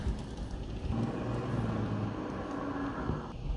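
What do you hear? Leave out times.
Road traffic at an intersection heard from inside a parked car.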